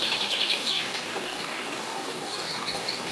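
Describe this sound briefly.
Stream water rushing over rocks in small cascades, a steady wash, with a songbird singing over it.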